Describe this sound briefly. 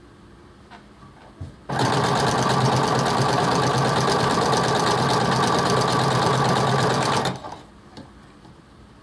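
Brother electric sewing machine fitted with a walking foot, stitching a hem through thick handwoven towel cloth with a fast, even stitching rhythm. It runs in three spells.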